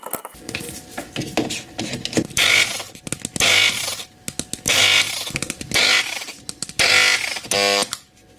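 Angle grinder with a burnt-out armature, switched on straight from the mains in several short bursts of noise, the last ending in a brief buzz. The armature has shorted turns and appears completely burnt out.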